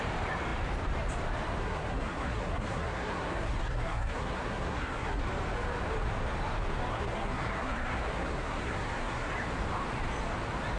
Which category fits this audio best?
Soundscapes > Urban